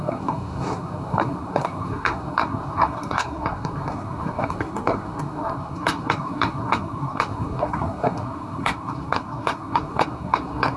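Close-miked crunching of white blackboard chalk being bitten and chewed: a run of sharp, irregular cracks, loudest in clusters a couple of seconds in and again past the middle.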